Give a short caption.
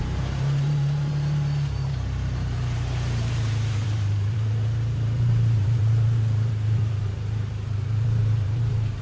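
Can-Am Commander 1000 side-by-side's V-twin engine running steadily at around 3,500 rpm while it wades across a shallow, rocky river, with water splashing around the wheels.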